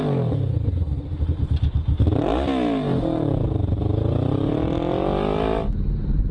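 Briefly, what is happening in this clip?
Motorcycle engine running under the rider, its pitch sweeping down and back up several times as it revs through gear changes, over steady road noise.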